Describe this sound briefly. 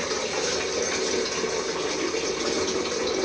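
Water running steadily from a kitchen tap into the sink.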